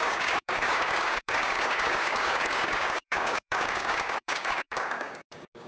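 Audience applauding, dying down about five seconds in, with the sound cutting out briefly several times.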